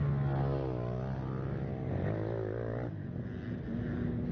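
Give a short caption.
Several youth ATV engines revving, their pitches rising and falling and overlapping as the quads ride through a muddy race section.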